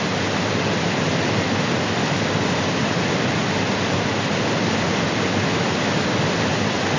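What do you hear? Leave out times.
Steady rushing of river water, an even hiss with no change in level.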